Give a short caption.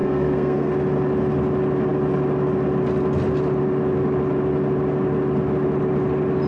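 MCI D4500CL coach cruising at steady highway speed, heard from inside the cabin: the Cummins ISM inline-six diesel and Allison B500R automatic transmission running at a constant pitch with a steady tone, under tyre and road noise.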